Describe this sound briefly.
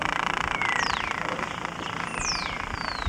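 Small birds chirping: several short, high calls that slide down in pitch, over a steady hiss.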